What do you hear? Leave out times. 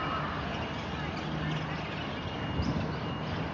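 Outdoor ambience: a steady background hiss and hum.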